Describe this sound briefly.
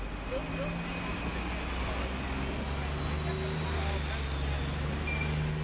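City street traffic heard from among a crowd of cyclists.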